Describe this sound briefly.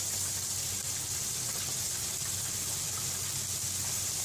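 Paneer cubes deep-frying in a basket fryer: hot oil sizzling over a steady low hum, with a few short louder bursts.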